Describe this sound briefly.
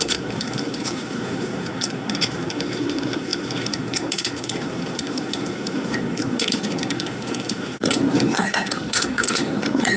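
Steel hand tools clicking and clinking against bolts and metal as a flywheel and clutch pressure plate are bolted onto an engine block.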